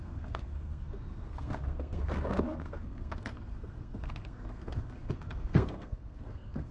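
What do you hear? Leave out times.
The stiff folded plastic hull sheet of an Oru Lake folding kayak being pulled open and flexed by hand: crackling and rustling plastic with several sharp clicks and knocks, over a steady low rumble.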